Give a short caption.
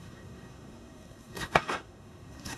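Knife cutting a cucumber on a cutting board.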